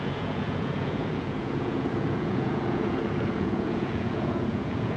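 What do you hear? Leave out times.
Steady rain falling over a low hum.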